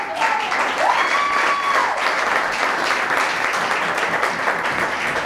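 Live comedy-club audience applauding steadily. A single cheer rises over the clapping about a second in.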